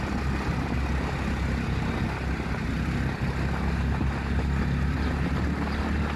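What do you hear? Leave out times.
Small commuter motorcycle's single-cylinder engine running while being ridden, its note shifting with the throttle.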